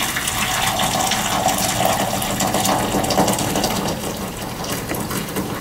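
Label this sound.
water pouring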